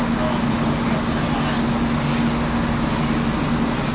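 Crickets chirping steadily, a few evenly spaced chirps a second, over a steady low hum.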